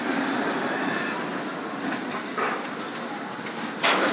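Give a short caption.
Steel wild-mouse roller coaster cars running along the track, a steady wheel rumble with a faint squeal.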